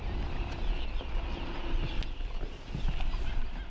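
Wind buffeting the microphone in a steady low rumble, with faint high chirps in the background and a single sharp click a little after two seconds in.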